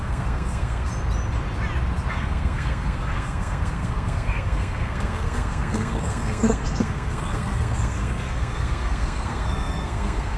berlin wall of sound-ex-deathstrip, freiheit gartenkolonie. j.dickens 020909